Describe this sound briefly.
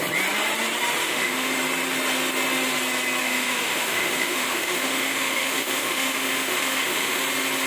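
Maharaja Whiteline electric mixer grinder grinding chopped tomatoes, green chillies, ginger and garlic into a thick paste without added water.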